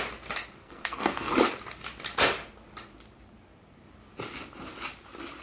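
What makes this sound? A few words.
packing material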